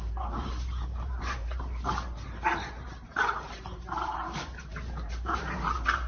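Two French bulldogs play-fighting, giving a string of short barks and yips over a steady low hum.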